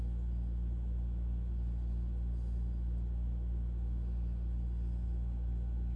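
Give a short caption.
Steady low machine hum with no distinct events.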